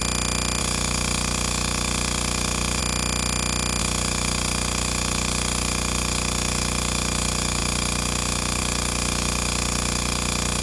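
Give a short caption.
Loud, steady mechanical running noise that stays the same throughout, with a faint regular pulse underneath.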